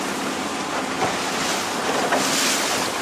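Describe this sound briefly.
A small boat's motor running steadily under way, a low hum under the rush of water along the hull, with frequent short surges of splashing and wind buffeting the microphone.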